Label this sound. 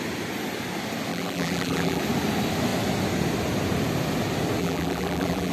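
ocean waves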